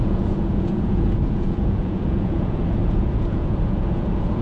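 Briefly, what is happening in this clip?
Camper van driving at road speed, heard from inside the cab: steady engine drone and tyre rumble.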